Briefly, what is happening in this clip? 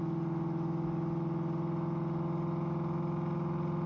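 2016 Ford Mustang Shelby GT350's straight-piped 5.2-litre flat-plane-crank V8, long-tube headers and exhaust valves open, droning loudly at steady revs.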